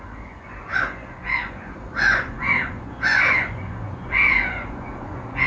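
Pied avocets calling: a series of about seven short, sharp calls at uneven intervals, starting about half a second in, after a few fainter calls.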